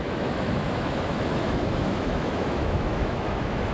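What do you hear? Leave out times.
Small surf washing up a sandy beach, a steady rush of breaking waves, with wind buffeting the microphone.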